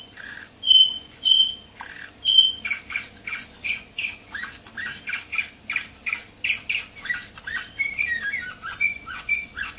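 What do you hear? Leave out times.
Domestic canary singing in its cage.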